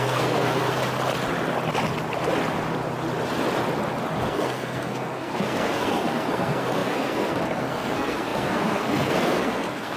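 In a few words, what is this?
river water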